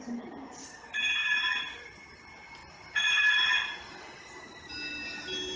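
Siemens S200 LRV4 light-rail train pulling into an underground station platform, rolling over a steady rumble. Two brief, loud high-pitched ringing tones sound about a second and two and a half seconds in, and fainter high squealing follows as the train rolls alongside the platform.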